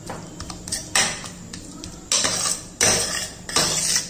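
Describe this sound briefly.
Stainless steel spoon scraping and clinking against the inside of a steel pressure cooker as cooked barley and green gram are mashed and stirred.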